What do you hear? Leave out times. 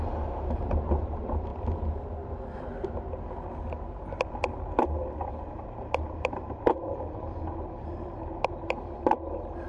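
Bicycle riding along a paved road: steady wind buffeting the microphone over a low tyre rumble.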